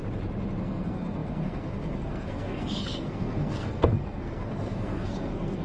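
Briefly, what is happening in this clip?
Steady wind and water noise on a small fishing skiff.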